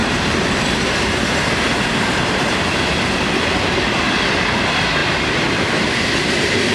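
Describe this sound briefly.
Freight cars of a long Florida East Coast freight train rolling past close by: steel wheels running on the rails in a steady, loud stream of rumble and clatter.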